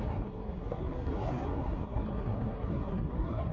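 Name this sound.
wind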